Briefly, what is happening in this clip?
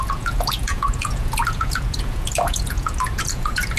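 Water falling into the stone basin of a Shinto shrine's temizuya (purification fountain): a steady, dense patter of drops and splashes.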